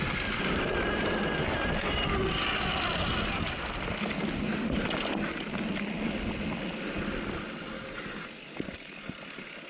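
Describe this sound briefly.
Electric mountain bike ridden along a dirt singletrack.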